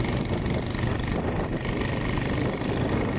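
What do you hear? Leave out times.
Motorcycle engine running while riding along.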